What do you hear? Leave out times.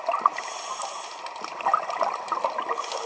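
Scuba regulator breathing heard underwater.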